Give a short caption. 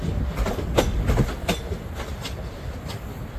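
Unpowered Alstom Coradia Stream electric train cars being towed slowly past, their wheels clicking irregularly over rail joints and points over a steady rolling noise.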